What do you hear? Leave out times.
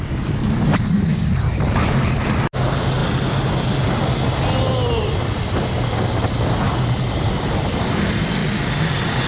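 Motorcycle engine running at road speed, with wind rushing over the microphone.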